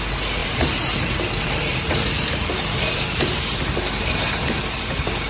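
Automatic syrup bottle filling line running. Its mechanical clatter is steady, and a brief hiss comes back about every second and a quarter with each machine cycle.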